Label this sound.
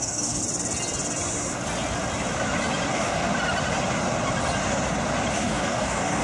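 surf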